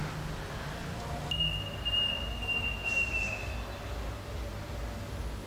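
Steady outdoor background noise: a low rumble. About a second in, a thin, high, steady whistle-like tone joins it and lasts about two seconds.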